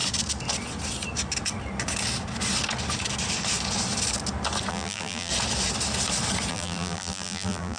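Paper playing cards being dealt one at a time from a held fan onto two stacks on a cloth-covered table: faint, irregular paper flicks and soft taps as each card is pulled off and laid down.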